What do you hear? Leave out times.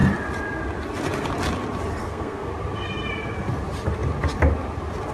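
Miniature Pinscher puppy whining.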